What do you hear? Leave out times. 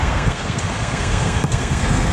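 Steady low rumble in a large air-supported sports dome, with a few sharp knocks of a volleyball being hit during a rally.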